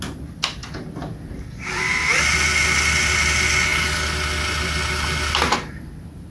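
Sony EV-S9000E Hi8 video cassette recorder's tape transport. A few mechanism clicks come first, then the reel motor spins up with a rising whine and whirs steadily as the tape winds at high speed. It stops with a sharp clunk about five and a half seconds in, and the recorded tape sound cuts back in near the end.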